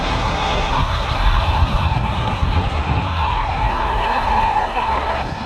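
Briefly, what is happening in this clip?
Military FMTV cargo truck's diesel engine running as it drives slowly past, a steady rumble with a faint whine.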